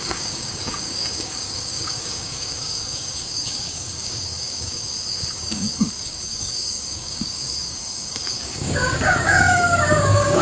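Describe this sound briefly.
Mostly near silence with a few faint clicks and a steady high whine.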